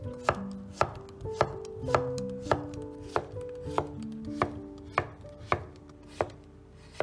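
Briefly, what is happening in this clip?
Kitchen knife slicing zucchini into thin half-moons on a wooden cutting board.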